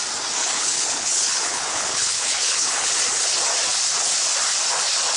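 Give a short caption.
Fire hose nozzle spraying a water stream onto burning wreckage: a loud, steady hissing rush, with steam hissing where the water hits the fire.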